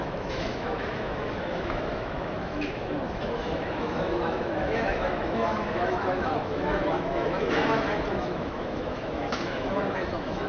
Messe Deutz, Köln, Deutschland - Eisenwarenmesse / Ironware fair
Schritte, englische und asiatische Stimmen, etwas fällt vom Tisch, die Halle rauscht vor Hintergrundlärm.
Steps, English and Asian voices, something falls off the table, the hall rushes with background noise.